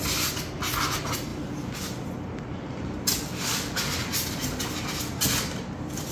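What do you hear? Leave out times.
Plastic packing bags rustling and crinkling in irregular bursts as wrapped statue parts are handled and shifted in a foam packing tray.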